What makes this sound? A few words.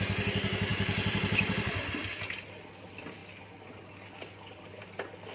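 scooter engine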